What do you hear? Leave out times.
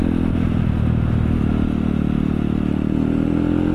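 Kawasaki KLX dirt bike's single-cylinder engine accelerating hard.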